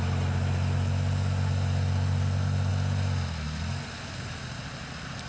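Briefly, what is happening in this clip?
Engine of a 4x4 bogged in a muddy pond, idling.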